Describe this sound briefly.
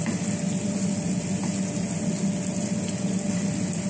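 Chopped onion and garlic sizzling steadily in hot oil in a frying pan while a wooden spoon stirs them, with a few light taps of the spoon.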